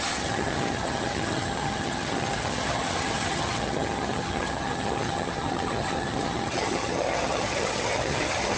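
Water gushing steadily from a pump's outlet pipe into a large tank, over a steady machine hum, with splashing as a big catfish is rinsed in the stream.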